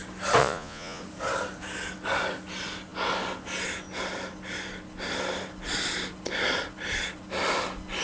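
A man panting hard, about two quick, noisy breaths a second, out of breath after heavy exertion. A steady low hum runs underneath.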